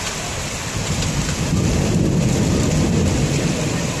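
Heavy rain pouring down steadily, with a low roll of thunder that swells about a second in, peaks around two seconds in, and fades away before the end.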